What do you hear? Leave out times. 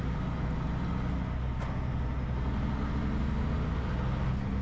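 Kenworth K200 cabover truck's Cummins diesel engine running as the truck drives away, its note rising and dropping in steps through gear changes.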